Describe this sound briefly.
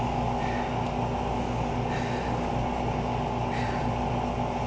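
A steady mechanical hum with a few fixed tones, like a running fan or air conditioner, with scattered faint ticks now and then.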